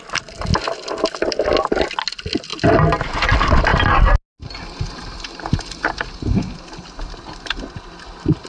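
Water sloshing and splashing around an underwater camera just below the surface, loudest just before a sudden break about four and a half seconds in. After the break comes quieter underwater sound with scattered clicks and one sharp thump about eight and a half seconds in.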